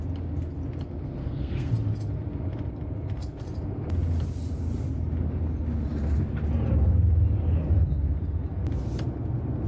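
Inside the cab of a Winnebago Travato camper van on the move: a steady low engine and road rumble that gets louder about seven seconds in.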